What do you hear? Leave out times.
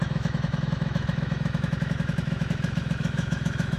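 Honda Dio scooter engine idling steadily through its newly fitted exhaust pipe, a fast, even run of exhaust pulses.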